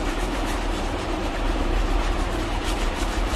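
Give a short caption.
A shoe being rubbed in quick, repeated strokes during shoe polishing, over a steady low hum.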